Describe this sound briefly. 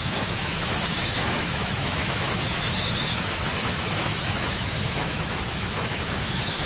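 Insects.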